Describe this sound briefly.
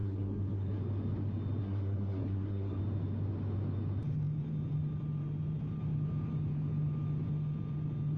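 Cabin noise of a turboprop airliner in flight, a steady engine and propeller drone with a deep hum.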